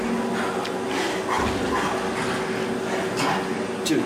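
A man's hard breathing and short groans of exertion while he rests briefly between push-ups, over a steady low hum.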